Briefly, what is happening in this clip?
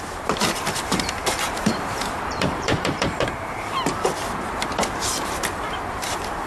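Door knocking.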